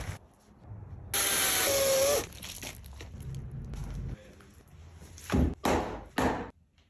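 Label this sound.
logs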